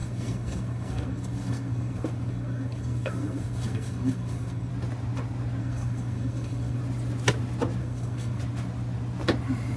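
Damp towels being pulled out of a 1966 Philco Flex-A-Wash top-loading washer tub, with faint rustling and a couple of sharp knocks near the end, over a steady low hum.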